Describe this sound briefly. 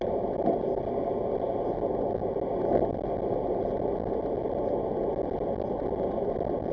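Steady road and tyre noise heard inside a car driving at about 30 mph on a wet road, the tyres hissing through surface water, with a few faint clicks.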